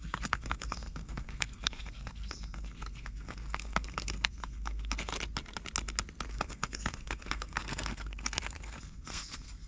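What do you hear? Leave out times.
Paper spice packet crinkling and being tapped to shake chilli powder over a steel bowl, making many quick irregular taps, with a steady low hum underneath.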